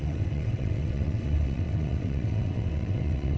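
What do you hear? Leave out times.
Cabin noise of a Bombardier CRJ-900 taxiing: a steady low rumble with the whine of its rear-mounted GE CF34 turbofans, thin tones that rise slowly in pitch.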